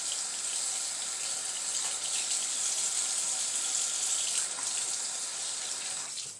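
Water running steadily from a sink tap, shut off near the end.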